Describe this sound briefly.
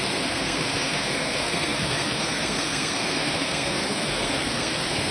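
Small cascade of water pouring over a rock ledge into a shallow stream pool, a steady, even rushing.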